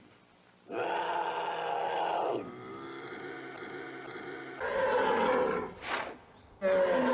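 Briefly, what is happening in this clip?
Bobcat calls: a yowl that falls steeply in pitch.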